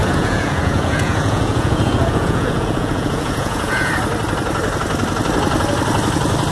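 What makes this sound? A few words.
outdoor ambience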